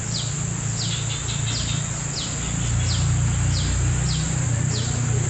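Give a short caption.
Swamp-edge insect chorus: a steady high-pitched drone.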